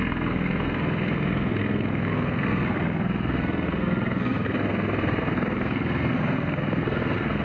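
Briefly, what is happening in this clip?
Bell Boeing V-22 Osprey tiltrotor running on the runway: a steady drone of its turboshaft engines and proprotors, with a low, even throb under it.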